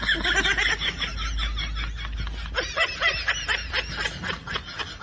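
A man laughing: a long run of rapid, high-pitched snickers.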